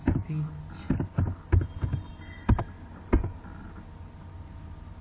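Computer keyboard being typed on: a string of irregular key clicks that stops about three seconds in, leaving a steady low hum.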